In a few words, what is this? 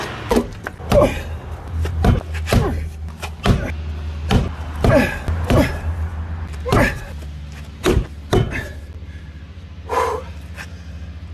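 axe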